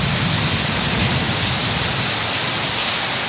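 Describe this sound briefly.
Steady heavy rain.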